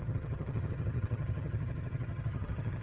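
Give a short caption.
ATV engine running steadily at low revs close by, with a fast even low pulse.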